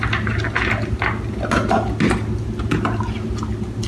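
A dog eating dry kibble from a plastic bowl: irregular crisp crunches and clicks of the pieces, the loudest a little past the middle.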